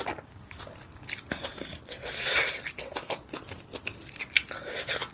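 Close-miked chewing of a mouthful of soft fried rice: wet mouth clicks and smacks, with one louder breathy noise about halfway through.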